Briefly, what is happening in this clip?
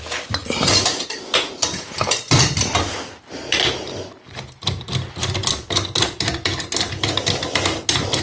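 Parallette bars and their fittings being handled and screwed together: a run of irregular metallic clinks, knocks and scraping as the parts are twisted and slid into place.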